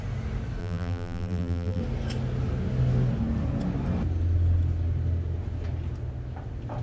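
A motor vehicle engine running steadily, getting louder about halfway through and then easing off. A few light metal clinks sound over it.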